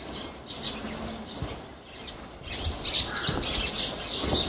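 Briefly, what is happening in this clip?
Small birds chirping.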